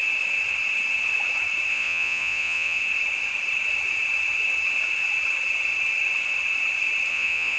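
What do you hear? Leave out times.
Night-time insect chorus in tropical forest: a steady, high-pitched, unbroken drone.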